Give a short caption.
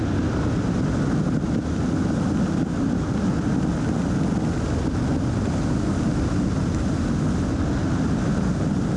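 Motorcycle cruising at steady speed: wind rushing over the camera microphone mixed with engine and tyre noise, without letup.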